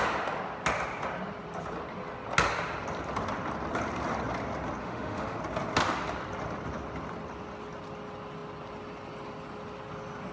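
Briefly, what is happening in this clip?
Forklift running steadily in the background.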